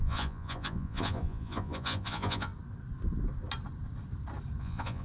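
Socket ratchet clicking as it turns a front hub assembly bolt: sharp clicks in short runs, thickest about two seconds in, then sparser.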